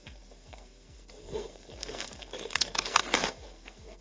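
Close-up chewing and crunching of an Oreo cookie, a dense run of short crackly crunches starting about one and a half seconds in and stopping shortly before the end.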